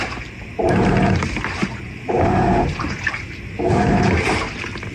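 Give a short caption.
Avanti top-load washing machine agitating a load in water.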